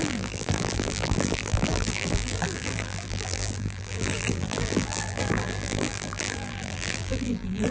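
Irregular footsteps and scuffs on dry, gravelly dirt: a person walking, with a young goat kid stepping about alongside.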